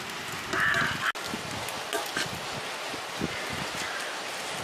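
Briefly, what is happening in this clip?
A metal ladle scooping rice from an aluminium pot and knocking on it in a few sharp clinks, with foil pouches rustling as they are handled and filled.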